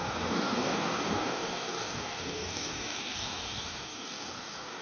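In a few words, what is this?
model jet turbine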